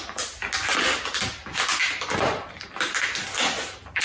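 Plastic packaging of sliced provolone cheese being opened and handled: irregular crinkling and crackling, with a louder crackle near the end.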